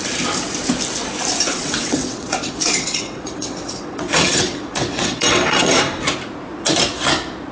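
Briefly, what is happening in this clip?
Dishes, cups and cutlery clinking and clattering in a stainless-steel kitchen sink as they are washed by hand.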